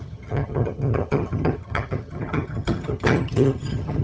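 Cast-iron bench vise being cranked by its sliding T-bar handle, with a string of irregular metal clicks and clunks as the screw turns and the handle knocks, while a mower wheel is held in the jaws.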